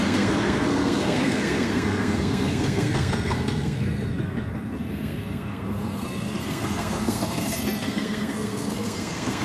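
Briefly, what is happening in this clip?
A double-stack intermodal freight train's container cars rolling past. Steel wheels rumble and clack over the rail joints, and the sound swells and eases as the cars go by.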